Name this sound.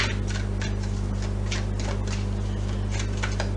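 playing cards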